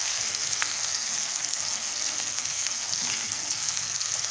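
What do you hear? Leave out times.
Flour-dredged sardines shallow-frying in hot oil in a pan.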